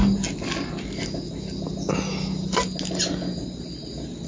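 A flat metal blade prying the stuck lid off a metal paint tin: a few sharp metallic clicks and scrapes as the lid works loose, the first and loudest about a fifth of a second in. A faint steady low hum runs underneath.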